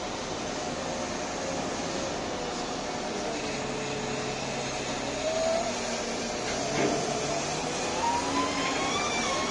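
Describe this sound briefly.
Komatsu WA800 wheel loader's diesel engine and machinery running steadily.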